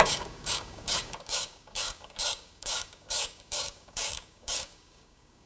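Hand ratchet with a T25 Torx bit clicking in short, even strokes, about two a second, as it backs out a screw. The clicking stops about four and a half seconds in.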